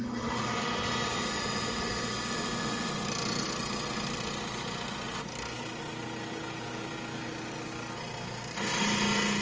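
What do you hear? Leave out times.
Hi-Tech Diamond lapidary slab saw switched on.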